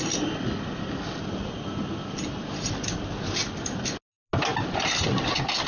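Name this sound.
machine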